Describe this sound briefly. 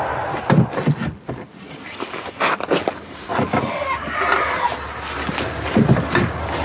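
Wooden shingle pieces knocking and scraping against each other and the wooden roof as they are laid by hand: a run of irregular sharp knocks with rustling between them.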